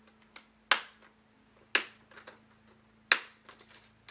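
Plastic screen bezel of a Lenovo IdeaPad Z570 laptop being pried off by hand, its snap-in clips popping loose: three sharp clicks about a second apart, then a few lighter ticks, over a faint steady hum.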